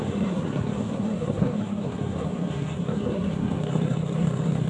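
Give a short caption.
Suzuki Satria FU 150cc single-cylinder motorcycle engine driving a homemade buggy, running steadily while under way.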